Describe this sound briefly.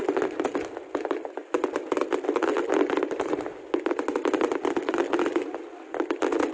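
Fireworks display.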